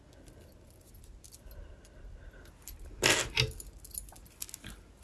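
Small metal jewellery clinking and jingling as it is handled: wire hoop earrings with dangling beads and star charms knocking together in the fingers, in scattered light clicks with a louder rattle about three seconds in.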